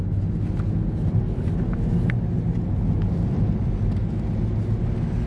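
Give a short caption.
Steady low rumble inside a car cabin, with a few faint clicks from a cardboard phone-case box being handled.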